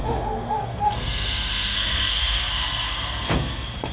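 A car door shutting once, about three and a half seconds in, over a low steady rumble, with a brief wavering tone near the start and a sustained high hiss after it.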